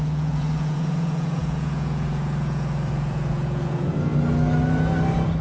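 Supercharged 6.2-litre Hemi V8 from a Dodge Hellcat, swapped into a 1969 Plymouth Road Runner, running under way at a steady pace. About four seconds in it grows louder and its pitch climbs as the car accelerates, then falls away briefly near the end.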